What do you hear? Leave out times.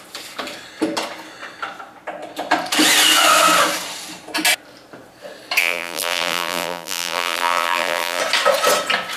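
Cordless drill-driver running in several short bursts, backing out the screws that hold the cool box's compressor-unit housing, with clatter of sheet-metal parts being handled between the bursts.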